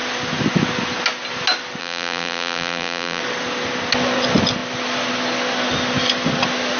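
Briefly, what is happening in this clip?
Metal parts clinking and tapping inside an engine lathe headstock housing as shift rods and parts are handled and fitted: several sharp, briefly ringing clinks in small clusters.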